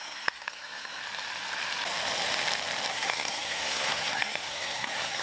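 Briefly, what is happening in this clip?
Sliced onion and carrot sizzling steadily in a frying pan on a portable gas camping stove.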